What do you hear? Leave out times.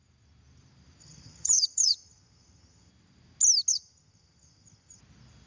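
Pleci buxtoni white-eye giving its double call.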